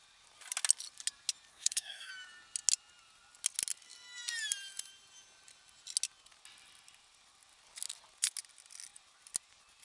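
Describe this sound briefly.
Steel parts and hand tools being handled on a workbench: many scattered sharp clinks and knocks, with several short squeaks that slide down in pitch.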